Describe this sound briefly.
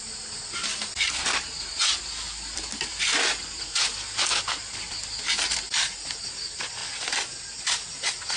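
Steady high-pitched insect chorus, such as crickets.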